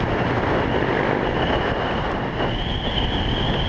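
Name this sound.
motorcycle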